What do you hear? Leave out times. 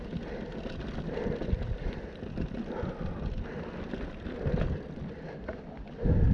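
Mountain bike riding over grass and dirt singletrack, heard from a handlebar-mounted camera: tyre rumble and wind on the microphone.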